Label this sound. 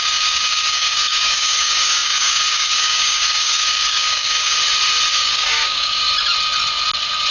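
lathe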